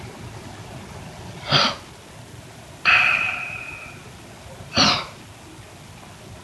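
A man's two short, sharp breaths, as if from sleep, about one and a half and four and a half seconds in. Between them a doorbell chime sounds once and rings on, fading over about a second, and a shorter chime comes near the end.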